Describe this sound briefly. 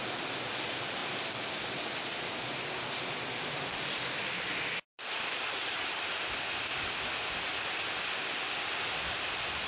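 Heavy rain pouring down, a dense, even hiss of falling water with no change in strength.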